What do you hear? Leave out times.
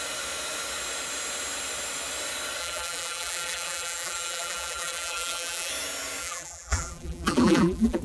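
Craft heat tool (embossing heat gun) blowing hot air with a thin steady whine, melting embossing powder on cardstock.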